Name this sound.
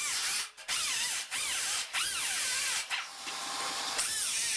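cut-off tool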